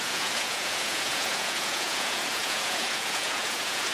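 Heavy rain pouring down steadily onto grass and waterlogged ground.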